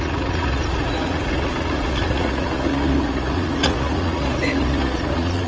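Diesel engines of a JCB backhoe loader and a Sonalika DI-42 RX 4x4 tractor running steadily at low revs in deep mud, with two sharp metallic clicks a couple of seconds apart; the sound cuts off suddenly near the end.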